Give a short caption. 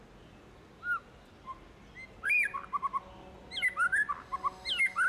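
White-rumped shama singing: a few scattered whistled notes.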